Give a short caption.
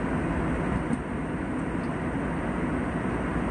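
Steady cabin noise of an airliner in cruise flight, heard inside the cabin: a constant rush of engine and airflow noise.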